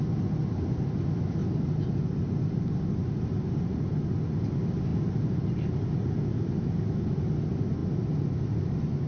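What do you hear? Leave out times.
Steady low rumble of a Boeing 787-10 airliner cabin in cruise flight at 30,000 feet, unchanging throughout.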